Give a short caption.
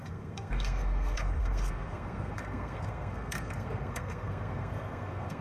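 Scattered small metallic clicks and ticks of needle-nose pliers working a spring hose clamp on a vacuum line in the engine bay, over a steady low hum.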